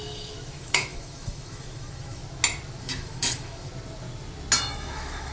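Metal spoon clinking against a pan while paneer pieces are turned in ghee: a handful of separate clicks and knocks, the one near the end ringing briefly.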